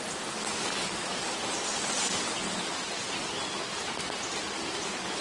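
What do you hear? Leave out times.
Rain falling.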